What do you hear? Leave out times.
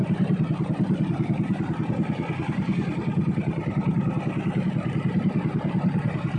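Small fishing boat's motor running steadily under way, with water rushing along the hull.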